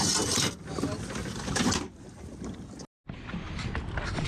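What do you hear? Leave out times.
Wind buffeting the microphone on an open boat, with a few indistinct voices and knocks.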